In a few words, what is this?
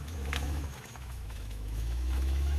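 bulldozer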